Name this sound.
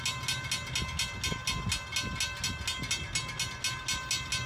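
crossing bell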